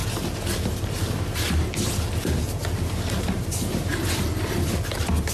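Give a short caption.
Hands kneading a ball of bread dough on a floured bench: soft rubbing and scuffing as the dough is folded over and rolled, with a few light knocks as it is pressed down.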